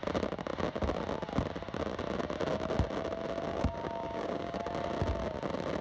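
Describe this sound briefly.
Aerial fireworks display.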